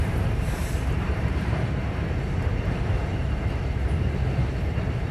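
Freight cars rolling across a steel truss bridge: a steady low rumble of wheels on the rails and bridge deck. A brief high squeak slides down in pitch right at the start.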